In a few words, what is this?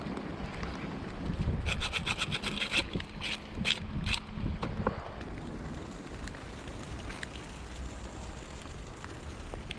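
fishing magnet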